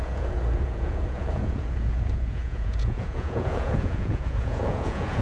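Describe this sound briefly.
VW California camper van driving over a rough off-road track: a loud, steady low rumble with clatter that swells now and then, and a few sharp knocks.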